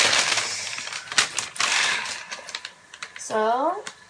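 Plastic shopping bag rustling and crinkling as an item is pulled out of it, with a few light clicks and taps; the rustling dies down about two seconds in. A short vocal sound near the end.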